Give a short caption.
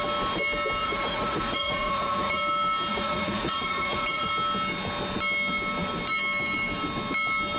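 Geared steam locomotive venting steam: a loud, steady hiss carrying several whistling tones.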